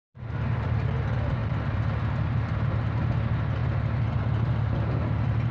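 A 1936 Buffalo fire engine's motor running loudly and steadily as it drives the truck's 1000 gpm fire pump. The sound cuts in abruptly about half a second in.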